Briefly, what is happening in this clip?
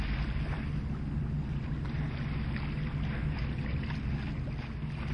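Boat engine running steadily with a low, even hum, under a haze of wind and water noise.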